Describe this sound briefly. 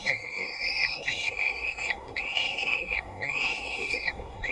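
Peregrine falcons calling during a prey hand-over.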